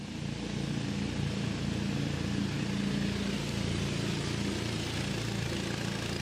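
Small engines of motorised wooden river boats running steadily as the boats approach, growing louder over about the first second, with a hiss of water spray.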